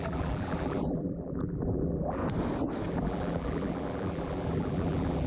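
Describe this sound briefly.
Rushing whitewater rapids and splashing around a kayak, heard loud and close with wind buffeting the microphone. Several times the sound turns suddenly dull and muffled as water washes over the camera.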